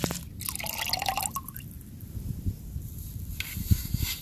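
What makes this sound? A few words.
pouring soda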